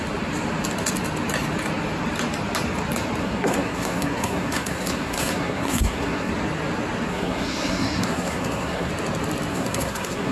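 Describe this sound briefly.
Light, irregular taps and clicks of a Java sparrow's beak and feet on a wooden table and a paper origami crane, over a steady faint hiss.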